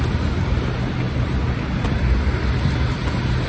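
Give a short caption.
Steady low rumble of outdoor background noise.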